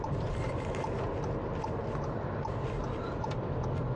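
Steady rush of tyres and wind from a car driving on a wet road, picked up by a mic mounted outside on the car. Sharp clicks are scattered through it, and a faint short tone repeats about every 0.8 s.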